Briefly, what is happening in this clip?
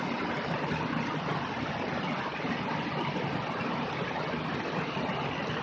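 Steady in-flight drone of a single-engine high-wing light airplane cruising: engine and propeller under a heavy rush of airflow, heard from a camera mounted beneath the wing.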